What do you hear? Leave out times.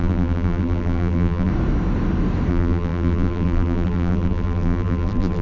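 Steady low drone of a ship's running machinery with a faint steady tone.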